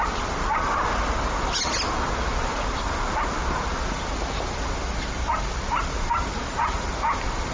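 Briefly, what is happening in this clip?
Outdoor background with many short, distant animal calls scattered through it in loose clusters.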